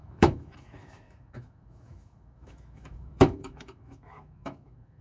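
Three sharp plastic knocks, with a few fainter clicks between them, as the 20-year-old door trim panel is worked loose from the door.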